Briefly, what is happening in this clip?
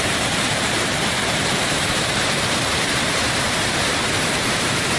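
Steady rush of a mountain waterfall's falling water, an even hiss-like noise that does not change.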